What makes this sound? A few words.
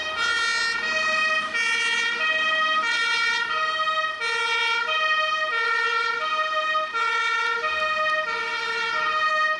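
siren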